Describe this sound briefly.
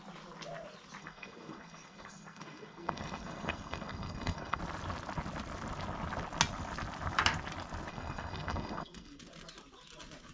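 Food frying and sizzling in a pan while being stirred, with scattered sharp clicks and scrapes of the utensil against the pan.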